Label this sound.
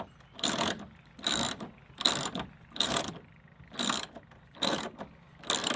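ratchet wrench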